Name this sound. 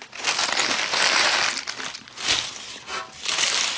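food wrapper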